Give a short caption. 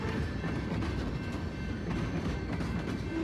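Loaded freight tank cars rolling past at speed, their wheels clicking over the rail joints over a steady rumble. A thin, steady high tone runs over it the whole time.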